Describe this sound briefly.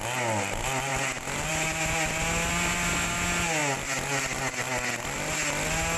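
Kioritz 253 two-stroke brush cutter engine running, throttled by hand at the carburettor.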